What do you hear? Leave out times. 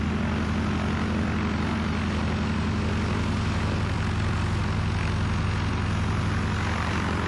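North American T-6 Texan's Pratt & Whitney R-1340 Wasp radial engine and propeller running at a lower pitch.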